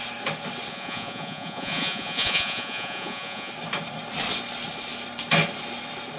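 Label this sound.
camera cable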